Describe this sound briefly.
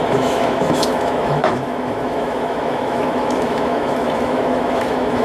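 Wooden spatula stirring sour cream through cooked chile strips in a skillet: a steady wet squishing.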